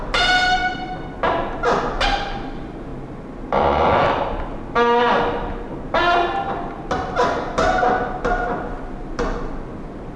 Krügerstraße, Mannheim, Deutschland - Favourite door C 2
Same door as C1 but recorded with a Sound Devices 702 field recorder and a modified Crown - SASS setup incorporating two Sennheiser mkh 20 microphones.
Baden-Württemberg, Deutschland